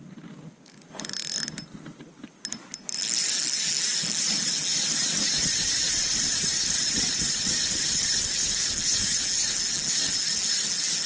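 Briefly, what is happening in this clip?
Spinning reel being cranked.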